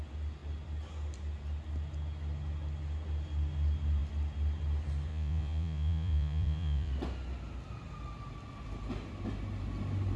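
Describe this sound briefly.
A passenger train running through a level crossing.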